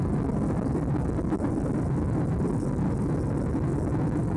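Boeing 747 on its takeoff roll, heard inside the cabin: the four turbofan engines at takeoff thrust together with the rumble of the wheels on the runway, a loud, steady, low-pitched noise.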